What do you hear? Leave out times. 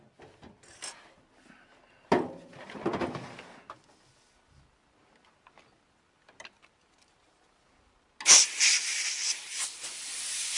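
Compressed air from a blow-gun nozzle, fed by a compressor at about 125 psi, hissing into the vents of a microwave oven's cabinet.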